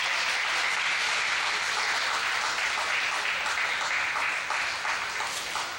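Audience applauding with many hands clapping, dying down toward the end.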